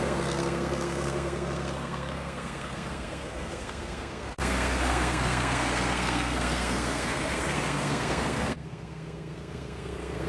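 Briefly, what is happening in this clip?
Old heavy diesel cargo trucks driving past close by: a steady low engine drone over tyre and road noise. The sound switches abruptly several times from one passing truck to another.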